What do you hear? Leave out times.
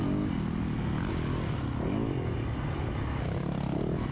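Yamaha YZ450F dirt bike's single-cylinder four-stroke engine revving up and down over and over with constant throttle changes through a tight woods trail, heard close from a helmet camera.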